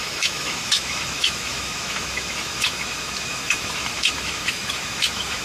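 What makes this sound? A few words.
clicks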